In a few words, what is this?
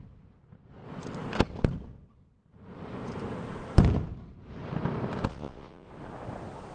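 fireworks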